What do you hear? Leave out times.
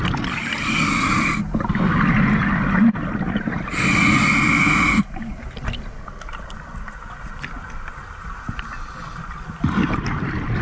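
Underwater water noise against a scuba diver's camera housing, broken by three long bursts of gurgling exhaled bubbles from a scuba regulator.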